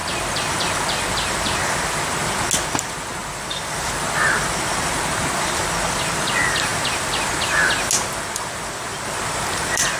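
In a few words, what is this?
lighter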